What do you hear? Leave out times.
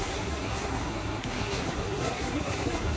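Steady low rumble of indoor background noise, with no single clear source standing out.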